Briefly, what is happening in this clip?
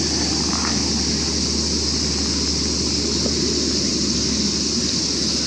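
Steady outdoor background: an even high hiss and a low hum.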